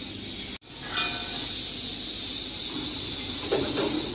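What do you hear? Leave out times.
Steady machinery noise from a running concrete block-making machine: a continuous high hiss over a low hum.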